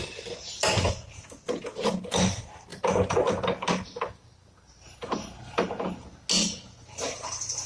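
Two wrenches, one of them an adjustable wrench, clinking and scraping on the brass flare nut of a split air conditioner's copper refrigerant pipe as it is tightened at the indoor unit. Irregular metal clicks and knocks with short rattles, the sharpest about six and a half seconds in.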